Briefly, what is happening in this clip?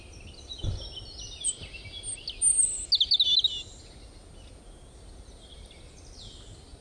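Birdsong.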